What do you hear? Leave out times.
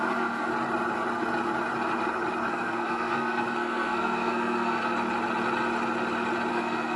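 A grinding wheel grinds down the hardfaced weld flight of an oil expeller worm under a coolant jet. It gives a loud, steady whine and hiss that does not change.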